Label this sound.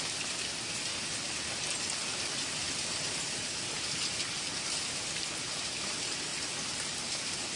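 rain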